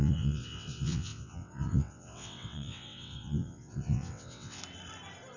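A rose-ringed parakeet nibbling a biscuit held in its foot inside a metal cage: scattered small crunching clicks and irregular low knocks. A short high-pitched tone sounds about halfway through.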